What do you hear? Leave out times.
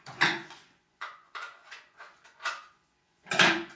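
Clear plastic blister packaging and box of a 1:24 scale diecast model car being handled and taken apart: irregular rustling and clicking in short spells.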